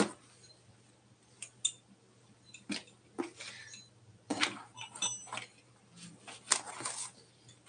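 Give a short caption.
Scattered light metal and plastic clinks and rattles of fender hardware and a small tool being handled while a front fender is fitted to an e-bike's fork, a dozen or so short clicks at uneven intervals. A faint steady hum runs underneath.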